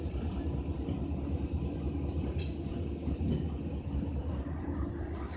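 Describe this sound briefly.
AGE 30 diesel-electric locomotive running with a steady low engine hum while it moves along the tracks, with a few sharp clicks along the way.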